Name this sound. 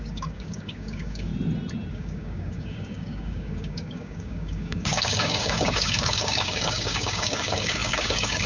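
water tap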